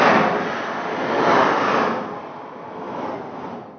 Sound effects > Other
CREAEthr ghost swirling over head
created this using noise from serum 2 and utilizing a doppler effect m4l device + a couple other snapheap presets to sweeten it up. was imaging a pair of ghosts or dementor-type creatures swirling overhead.
ucs, dementor